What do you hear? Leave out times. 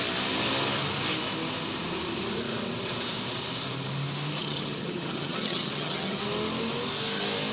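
A long convoy of motorcycles riding past one after another, many engines running at once with their pitch rising and falling as each bike passes and revs, heard from inside a road tunnel.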